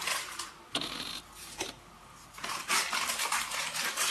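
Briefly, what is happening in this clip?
Powdered bleach poured from a cardboard box into a pot of water: the box rustles and the grains patter, with quick small clicks of handling.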